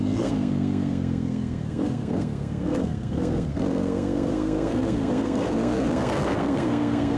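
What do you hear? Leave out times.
Dirt bike engine heard from the bike itself, revving up and dropping back again and again as it is ridden around a motocross track.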